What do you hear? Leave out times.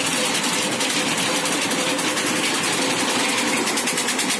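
Ice crushing machine running steadily, a loud continuous mechanical drone with a fast regular pulse as ice blocks are fed in and ground to crushed ice.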